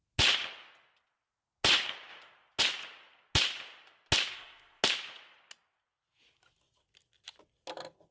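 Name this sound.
rifle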